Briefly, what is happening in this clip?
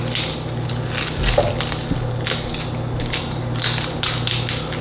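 Grilled shrimp shell being cracked and peeled apart by hand: a run of sharp crackles and snaps over a steady low hum.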